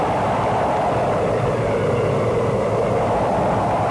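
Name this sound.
rumbling noise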